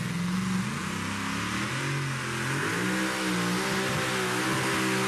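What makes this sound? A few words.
truck engine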